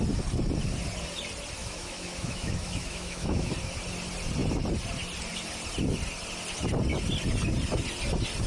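36-inch Valco basket fan with a half-horsepower motor running steadily, its airflow rumbling in uneven gusts over the microphone, with a faint steady hum and hiss.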